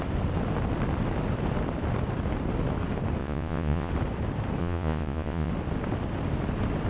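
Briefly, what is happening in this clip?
Steady rush of wind and road noise from a car driving along a wet, slushy motorway, with wind buffeting the microphone; a deep, even rumble with a fainter hiss above it.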